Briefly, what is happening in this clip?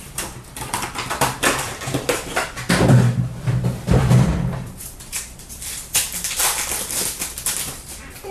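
Hands opening a cardboard hobby box of 2015-16 Fleer Showcase hockey cards and tearing into the packs.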